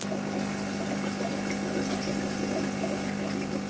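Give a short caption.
Aquarium sponge filter bubbling steadily over a low, steady hum.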